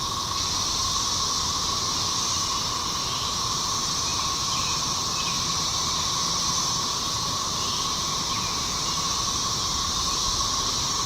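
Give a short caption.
A steady droning chorus of Brood XIX periodical cicadas, a constant hum from the many cicadas in the surrounding trees.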